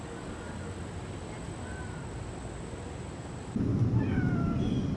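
A steady hiss with a thin high whine, then, about three and a half seconds in, rumbling wind on the microphone sets in suddenly and a domestic cat meows once, its pitch falling.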